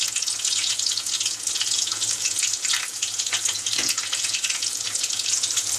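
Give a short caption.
Tempura, battered pieces of conger eel (anago), deep-frying in hot oil: a steady, dense sizzle of fine crackles as moisture in the batter boils off.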